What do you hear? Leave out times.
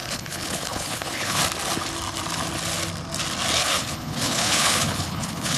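Plastic garbage bag crinkling and crackling as the raked grass packed inside is pressed and squeezed to force the air out.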